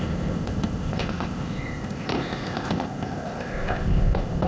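Scattered light clicks and taps, about ten spread unevenly over a few seconds, from a screwdriver working the Phillips-head screws in a motorcycle's plastic under-seat panel.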